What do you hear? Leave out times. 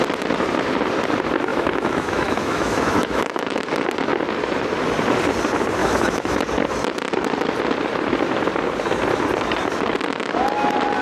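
Fireworks display: a dense, continuous barrage of bangs and crackling with no break.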